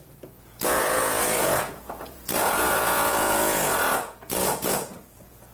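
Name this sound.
air tool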